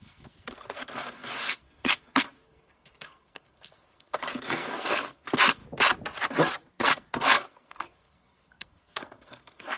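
Brick trowel scraping and scooping mortar in a plastic bucket: rough scrapes, a longer one about halfway through, then a quick run of short sharp strokes as the mortar is worked and loaded onto the trowel.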